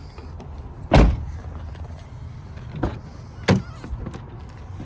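A car door on a 1995 Buick Roadmaster station wagon shuts with a heavy thud about a second in. Two lighter knocks follow about two seconds later.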